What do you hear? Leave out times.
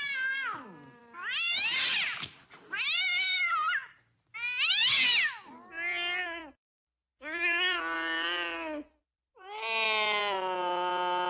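Domestic cats caterwauling as they mate.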